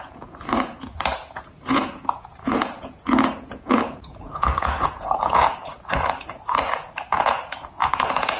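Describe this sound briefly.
Dry, brittle white clay being bitten and chewed close to the microphone.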